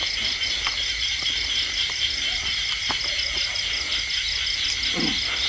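Night insect chorus dominated by crickets: a steady, shrill, fast-pulsing trill, with a few faint clicks.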